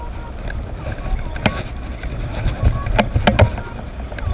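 A few sharp clicks and knocks from a spinning reel and rod being handled: one about one and a half seconds in, then three in quick succession past the middle. They sit over a steady low outdoor rumble.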